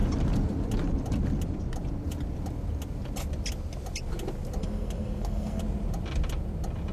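Car interior noise while driving: a steady low rumble of the engine and tyres heard inside the cabin, with frequent small clicks and rattles.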